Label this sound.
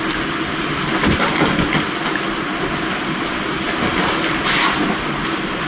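paintbrush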